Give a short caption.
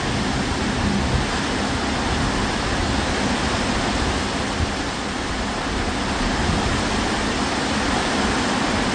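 Heavy tropical downpour: rain pouring steadily in a dense, even rush of noise.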